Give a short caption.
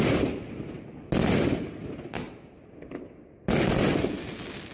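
Evolution Fireworks 'Endurance' multi-shot firework cake firing a steady string of shots, each a sharp bang with a fading tail.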